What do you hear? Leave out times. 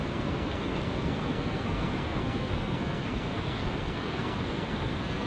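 Ocean surf washing onto the shore in a steady, continuous rush, with wind on the microphone.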